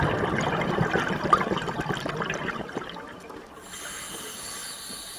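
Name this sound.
scuba regulator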